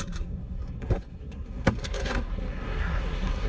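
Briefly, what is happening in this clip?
Low steady rumble inside a slowly moving car.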